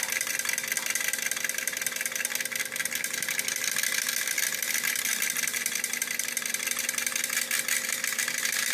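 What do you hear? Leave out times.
Clockwork spring motor of a vintage ALPS tin wind-up cowboy toy running, a rapid, steady ticking whir of its gears that swells and fades a little as the toy turns.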